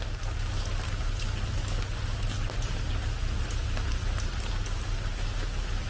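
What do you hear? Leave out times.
Steady light rain falling through forest, with scattered single drops tapping sharply on an umbrella overhead. A steady low rumble sits underneath.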